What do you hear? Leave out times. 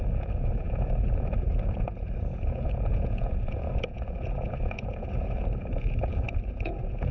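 Cyclocross bike rolling over muddy, bumpy grass at race pace: a heavy low rumble of wind on the bike-mounted microphone and tyres on the ground, with frequent small clicks and rattles from the bike over the rough surface.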